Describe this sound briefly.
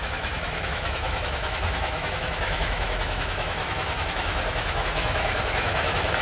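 Steady low rumble of an approaching steam road engine, still out of sight, growing slowly louder.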